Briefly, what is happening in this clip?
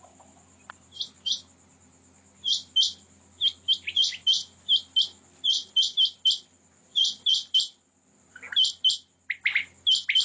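Several caged common quail (batair) calling.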